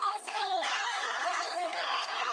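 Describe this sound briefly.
A group of young voices singing together while hands clap in a steady rhythm.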